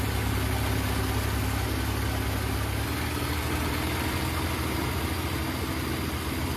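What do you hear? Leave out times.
A Yamaha UF-33 cruiser's Volvo Penta KAD43 diesel running at speed with a deep, steady drone, mixed with the rush of hull spray and wind on the microphone.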